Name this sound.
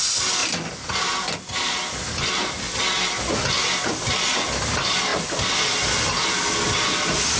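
steam locomotive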